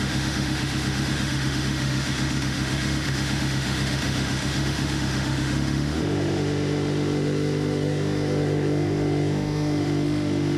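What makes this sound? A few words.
motorcycle engine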